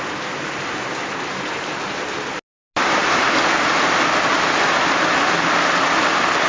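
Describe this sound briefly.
Steady rain falling.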